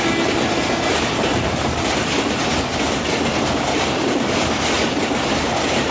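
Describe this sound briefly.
Diesel-hauled passenger train passing close by at speed.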